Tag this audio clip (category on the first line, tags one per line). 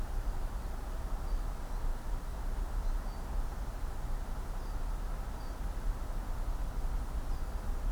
Soundscapes > Nature
soundscape
field-recording
nature
raspberry-pi
meadow
natural-soundscape
phenological-recording
alice-holt-forest